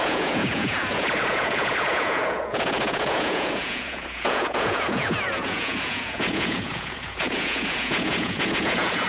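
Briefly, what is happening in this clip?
Battle gunfire on a 1960s TV war drama's soundtrack.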